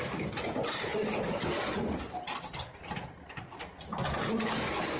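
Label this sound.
excavator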